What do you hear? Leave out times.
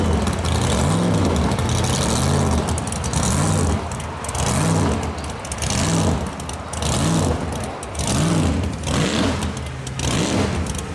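A hot rod's engine is revved again and again.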